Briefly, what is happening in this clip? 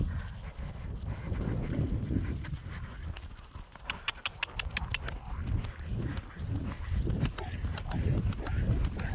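Hoofbeats of a ridden horse moving over wet grass, a dense run of soft knocks with tack jingling, over a heavy low rumble of movement on the horse-mounted camera.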